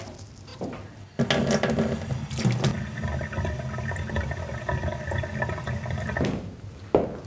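Water running from a wall tap into a sink as hands are rinsed under the stream; the flow starts suddenly about a second in, runs steadily, and stops shortly before the end.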